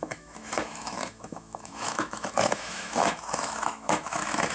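A knife blade slitting packing tape along a cardboard shipping carton: scraping and tearing with sharp crackles and snaps, busier and louder from about two seconds in.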